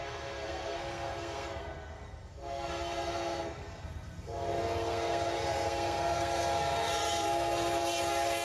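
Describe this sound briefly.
Norfolk Southern diesel locomotive's air horn sounding as the freight train approaches: a long blast, a short one.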